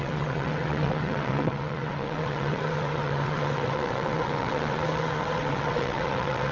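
Shuttle bus riding, heard from inside the cabin: a steady drone of engine and road noise with a constant low hum that holds unchanged throughout.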